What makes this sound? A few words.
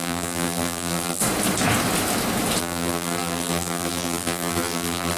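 woodpecker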